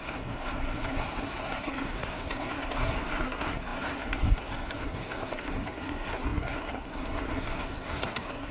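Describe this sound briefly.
Mountain bike rolling along a dirt road: a steady gritty hiss of tyres on gravel.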